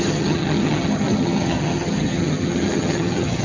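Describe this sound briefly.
Freight train cars rolling past close by.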